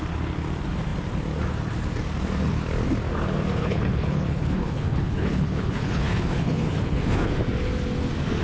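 A vehicle engine running with a steady low rumble, growing slightly louder over the few seconds.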